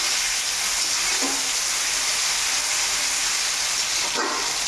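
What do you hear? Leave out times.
Tomato frying and sizzling in hot oil in a pan, a steady sizzle with a few brief stirring scrapes.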